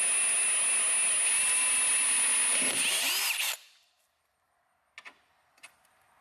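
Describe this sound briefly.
Milwaukee cordless drill boring into a rusted-through, snapped-off steel bolt in the headlight mount, drilling it out.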